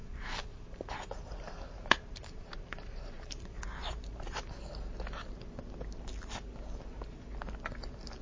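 Close-miked eating of soft cream cake: wet chewing and mouth sounds with many scattered sharp clicks, the sharpest about two seconds in.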